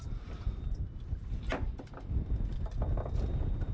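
Wind buffeting the microphone, a steady low rumble that rises and falls. A few light knocks and a sharp click, the clearest about halfway through, come as a fish is worked out of a landing net.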